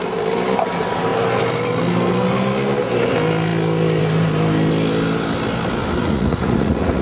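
Engines of passing road traffic, a motorcycle and then an SUV, giving a steady hum that changes pitch a little over three seconds in.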